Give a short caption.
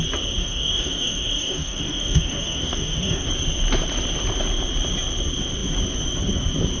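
A steady high-pitched drone of forest insects, over a low rumble of wind and bicycle tyres on asphalt, with a few faint clicks from the moving bike.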